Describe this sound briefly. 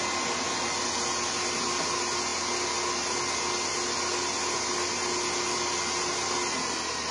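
Benchtop table saw running and cutting through cedar, a steady motor whine over the rasp of the blade.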